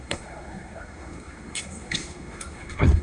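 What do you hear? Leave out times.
Handling noise from a hand-held phone: a few soft thumps and light clicks.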